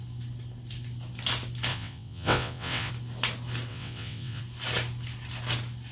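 Packaging being unwrapped by hand: irregular crinkling and crackling of wrapping, with about a dozen sharper crackles spread through the middle and later part.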